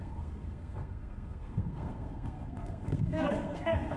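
Men's voices calling out on an indoor futsal court, growing louder in the last second, over quieter court background. There is a single faint thud about two seconds in.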